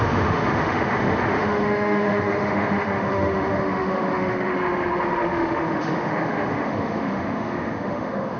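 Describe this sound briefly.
Sur-Ron X electric dirt bike's motor and freshly replaced drive chain whining under way, over a steady rush of noise.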